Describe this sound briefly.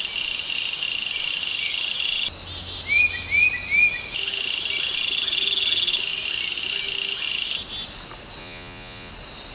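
Insects chirring in a steady, pulsing chorus.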